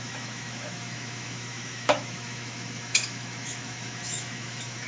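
A few sharp clicks and knocks, the two loudest about two and three seconds in, with a brief scrape, as a metal sieve pan is handled and set on a laboratory sieve shaker. A steady low hum runs underneath.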